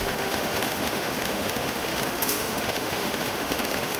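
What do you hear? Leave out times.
Heavy rain falling steadily.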